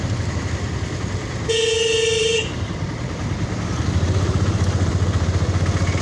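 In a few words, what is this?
motorcycle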